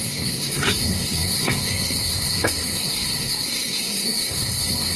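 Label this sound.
handling clicks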